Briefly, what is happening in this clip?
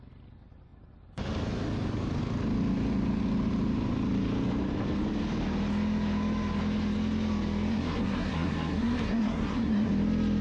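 ATV engines running as the quads ride along a grassy trail, picked up by a camera mounted on a quad.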